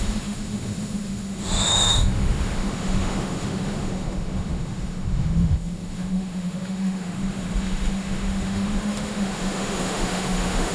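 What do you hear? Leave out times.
Rushing ocean surf ambience that swells and eases.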